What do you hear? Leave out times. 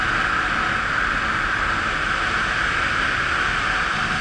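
Kawasaki jet ski running steadily at cruising speed: an even engine and jet-pump drone under a strong rushing hiss of wind and water.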